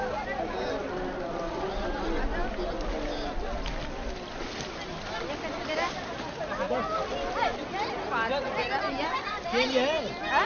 varanasi: by the ghats - Bath in the Ganga river (Varanasi)
Recording the bath ritual in the Ganga river at 6:30am in 2013